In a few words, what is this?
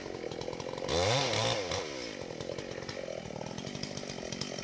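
chainsaw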